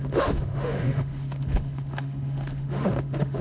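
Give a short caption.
Large coil zipper on a fabric tool backpack being pulled shut in several short strokes, closing the main compartment. A steady low hum runs underneath.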